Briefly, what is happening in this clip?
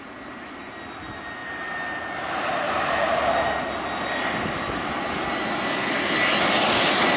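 Airbus A320 jet engines on final approach, passing low overhead.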